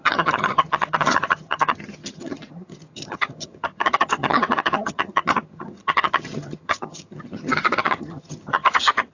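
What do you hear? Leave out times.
Small plastic alphabet beads clicking and rattling against a clear plastic organizer box as they are picked through and dropped into its compartments.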